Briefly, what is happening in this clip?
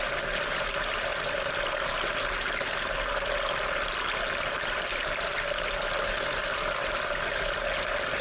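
Steady rain falling in woodland, an even, continuous hiss picked up by a trail camera's microphone.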